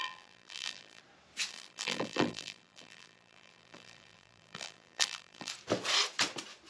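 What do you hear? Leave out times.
Stainless exhaust pipes and clamps being handled and fitted.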